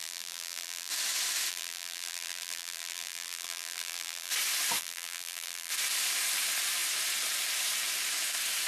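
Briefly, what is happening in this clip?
Sliced pork and onion sizzling in oil in a frying pan, a steady frying hiss.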